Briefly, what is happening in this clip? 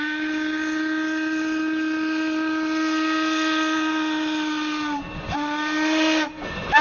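Norfolk & Western No. 475, a 4-8-0 steam locomotive, blowing its steam whistle in the long, long, short, long pattern of a grade-crossing signal.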